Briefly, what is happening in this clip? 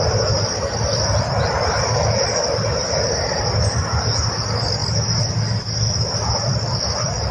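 Steady, continuous high-pitched buzz of an insect chorus, with a low uneven rumble underneath.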